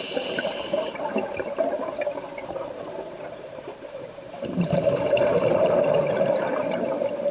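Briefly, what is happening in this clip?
Scuba diver breathing through a regulator underwater.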